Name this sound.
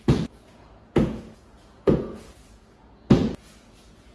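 thud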